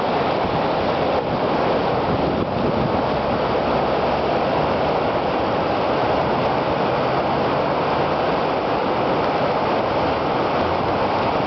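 Floodwater of a swollen river rushing over rapids: a loud, steady rush of fast water.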